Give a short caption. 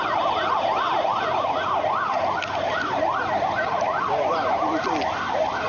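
A vehicle siren on a rapid warbling yelp.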